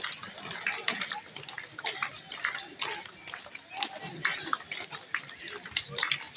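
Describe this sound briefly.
Crowd of people walking past on a paved road: many overlapping, irregular footsteps with indistinct voices.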